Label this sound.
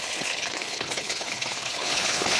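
dry leaves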